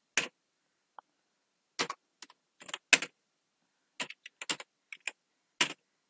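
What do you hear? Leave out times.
Computer keyboard being typed on in separate, irregular keystrokes.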